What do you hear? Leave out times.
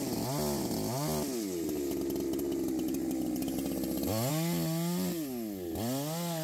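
Big-bore 372XP two-stroke chainsaw running hard while cutting small branches.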